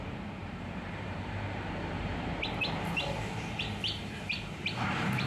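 Day-old Brahma-cross chick peeping: a run of short, high, rising peeps that starts about two and a half seconds in. A brief scuffling noise comes about four and a half seconds in.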